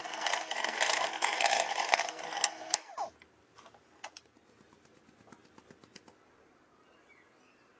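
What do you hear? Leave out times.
Crinkling and clicking as a foil-wrapped packet is handled and opened.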